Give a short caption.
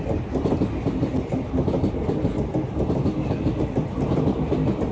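Passenger train passing close by, its wheels clattering rapidly and continuously over the rails.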